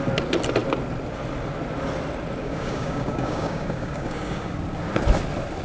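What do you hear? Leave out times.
Longboard wheels rolling over pavement: a steady rumble.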